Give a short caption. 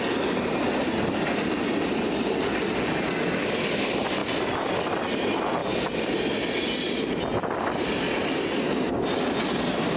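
Empty centerbeam lumber flatcars rolling past at speed, steel wheels clacking over the rail joints in a loud, steady, continuous rumble and rattle.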